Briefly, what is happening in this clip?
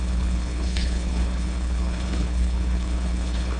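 Steady electrical mains hum.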